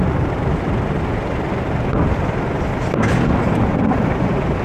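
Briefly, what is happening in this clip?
Fireworks shells bursting over the bay.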